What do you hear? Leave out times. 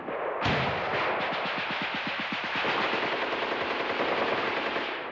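Automatic gunfire.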